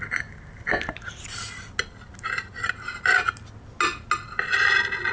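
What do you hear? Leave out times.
Metal knife cutting through a caramelised apple tarte tatin, its blade clicking against the ceramic plate several times. Between the clicks come soft sticky sounds of the caramel-soaked apple as a slice is worked loose and lifted.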